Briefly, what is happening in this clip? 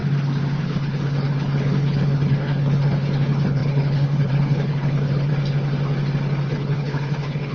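Whirlpool fully automatic top-load washing machine in its spin cycle.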